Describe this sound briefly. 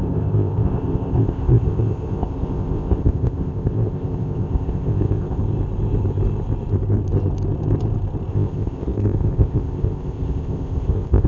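Wind buffeting the microphone of a camera riding on a moving bicycle: a steady low rumble that swells and dips.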